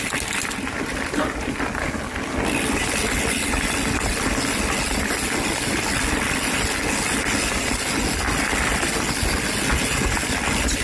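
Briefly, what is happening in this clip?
Steady riding noise from a bike moving along a trail: continuous rumble and wind noise, with a few sharp knocks along the way.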